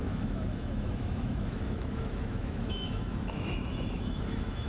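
Motorcycles on the move in a large group: steady, loud engine and road rumble with heavy wind noise on the rider's microphone. A few faint high tones come in about three seconds in.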